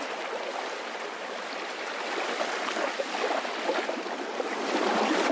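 Moving water: a steady, gentle trickling babble with many small irregular splashes.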